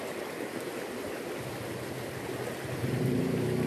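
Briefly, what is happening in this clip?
Fast-flowing river current rushing, an even wash of water noise.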